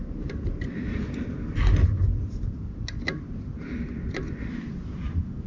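Light metallic clicks and scrapes of a steel pick probing a newly installed cam bearing in an LS engine block, checking that the bearing's oil hole lines up with the oil galley. The ticks come scattered and irregular, with a duller knock about one and a half seconds in.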